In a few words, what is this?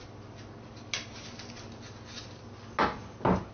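meat trays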